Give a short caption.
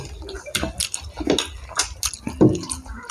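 Two people eating rice and curry by hand: chewing and mouth smacks with scattered short clicks.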